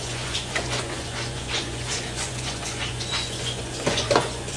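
A spoon stirring a thin fermented fish dipping sauce in a bowl: wet swishing with many light clicks of the spoon against the bowl, over a steady low hum. A couple of louder knocks come about four seconds in.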